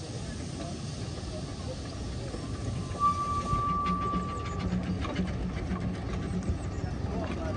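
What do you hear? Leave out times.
Two narrow-gauge steam locomotives, the green 'Alpha' leading, double-heading a train of wooden coaches past, growing louder as they near. Wheels and couplings make dense clicks and clanks.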